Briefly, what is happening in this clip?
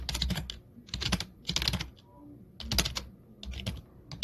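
Typing on a computer keyboard: uneven runs of keystroke clicks with short pauses between them.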